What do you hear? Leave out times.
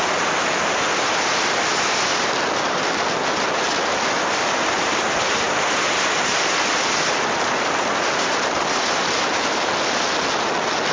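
Steady rush of wind over the microphone of a moving motorcycle.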